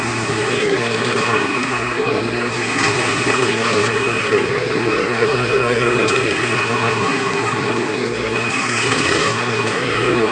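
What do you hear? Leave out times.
Upright vacuum cleaner running steadily with a constant motor whine as it is pushed over a debris-strewn rug. Scattered crackles come as debris is picked up.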